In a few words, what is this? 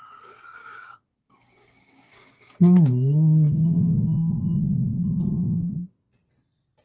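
human voice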